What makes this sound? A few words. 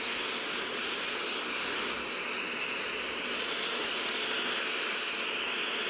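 jet engine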